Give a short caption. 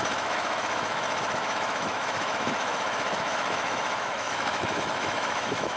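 T-25 tractor's two-cylinder air-cooled diesel engine idling, warming up after a cold start in −5 °C frost.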